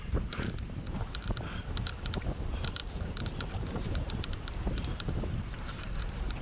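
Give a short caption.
Wind buffeting the microphone of a bicycle-mounted camera while riding into a headwind, a loud, steady low rumble with occasional sharper gusts.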